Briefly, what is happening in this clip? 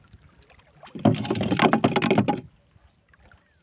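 Small-boat water and handling noise: water sloshing and splashing around the hull in three long rough bursts, while a weighted handline is paid out by hand off a wooden spool.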